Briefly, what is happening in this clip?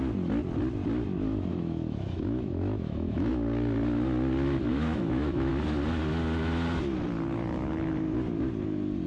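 Racing quad's (ATV's) engine revving hard under load, its pitch rising and falling over and over as the rider accelerates, backs off and shifts along a dirt track.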